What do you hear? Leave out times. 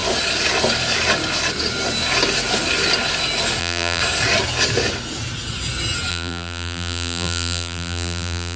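Dry cocoa beans rattling and scraping against a black pot as they are stirred with a wooden stick during roasting.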